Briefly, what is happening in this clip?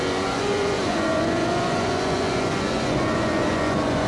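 Suzuki GSX-R sportbike's inline-four engine pulling hard at high revs.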